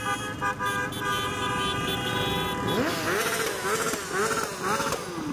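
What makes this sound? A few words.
motorcycle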